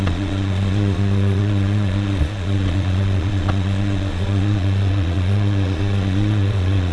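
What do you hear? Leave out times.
Twin turboprop engines and propellers of a Short Skyvan droning steadily, heard inside the cabin.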